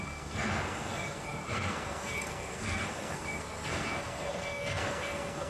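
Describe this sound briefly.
Reading T-1 4-8-4 steam locomotive No. 2102 working a heavy hopper train away.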